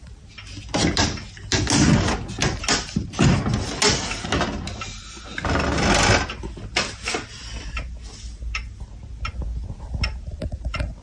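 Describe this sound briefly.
Pendulum movement of a two-weight Franz Effenberger Vienna regulator wall clock ticking, with a steady, even run of ticks.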